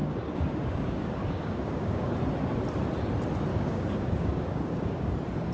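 Steady outdoor background noise: an even low rumble with no distinct calls or knocks.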